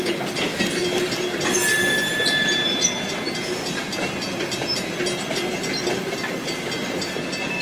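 Coal hopper cars of a slow freight train rolling past over a grade crossing: a steady rumble of wheels with clicks over the rail joints, and now and then a brief thin squeal.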